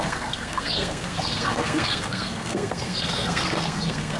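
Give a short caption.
Soft, quiet splashing and lapping of pool water as a swimmer does a slow breaststroke, in small scattered splashes.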